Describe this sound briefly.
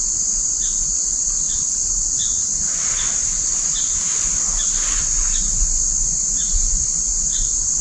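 Evening chorus of crickets trilling steadily at a high pitch.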